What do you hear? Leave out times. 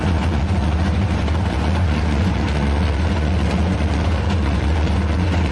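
Thunder Gull JT2 ultralight's liquid-cooled engine running steadily on a ground run.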